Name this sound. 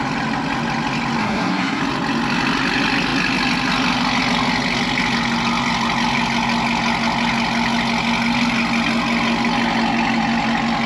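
car exhaust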